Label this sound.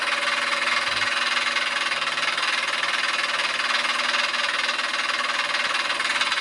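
steam engine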